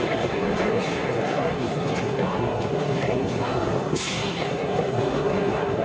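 Curling brooms scrubbing the ice ahead of a sliding curling stone, with the running noise of the stone and of a busy rink under it and voices in the background. A short sharp sound comes about four seconds in.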